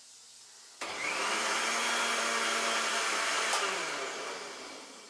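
Electric blender switched on about a second in, running for under three seconds on a parsley sauce. It then switches off and winds down with a falling hum.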